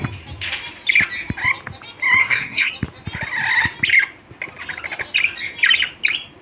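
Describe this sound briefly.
Male budgerigars warbling: a continuous rapid chatter of short chirps, clicks and squeaky notes.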